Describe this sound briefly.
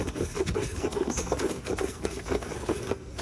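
Pet foxes making soft, low vocal sounds in stretches while one is having its belly rubbed, over rustling of fur and clothing and small clicks from the handling.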